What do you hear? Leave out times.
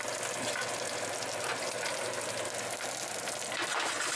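An egg frying in a small pan, a steady sizzle with fine crackles.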